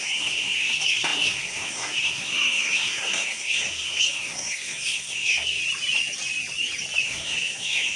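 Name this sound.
duckling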